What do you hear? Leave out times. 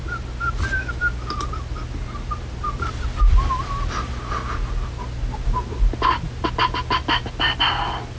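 A person softly whistling a wandering, unhurried tune.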